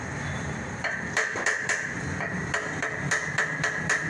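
Hammer striking metal in a quick, slightly irregular series of sharp ringing taps, about three or four a second, starting about a second in.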